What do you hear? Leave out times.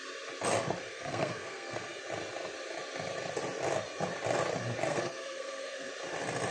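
Handheld electric mixer running at slow speed, its beaters whirring and clicking against a glass bowl as they beat thick cheesecake batter.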